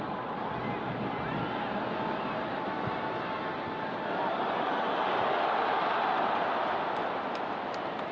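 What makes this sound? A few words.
crowd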